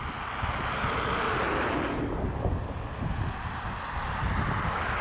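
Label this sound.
road traffic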